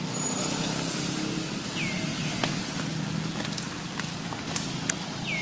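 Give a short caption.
Outdoor background with a steady low hum.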